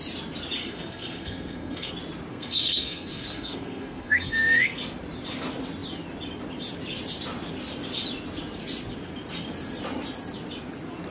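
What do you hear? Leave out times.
Caged Indian ringneck parakeets moving and calling.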